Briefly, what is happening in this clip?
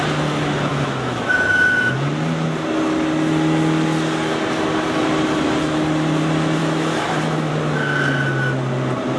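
Mitsubishi Lancer Evolution III's turbocharged 2.0-litre four-cylinder engine, heard from inside the cabin while being driven hard.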